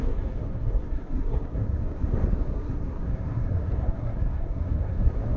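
Harley-Davidson Sportster 883's air-cooled V-twin engine running at low speed as the motorcycle slows and turns, a steady low-pitched sound.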